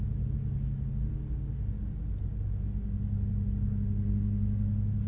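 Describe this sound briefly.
Small carbon-fibre drone frame parts handled on a silicone work mat.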